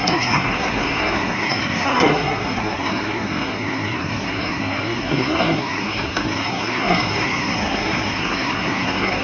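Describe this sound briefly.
Mini excavator's diesel engine running under hydraulic load.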